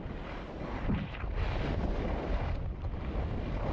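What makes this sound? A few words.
skiing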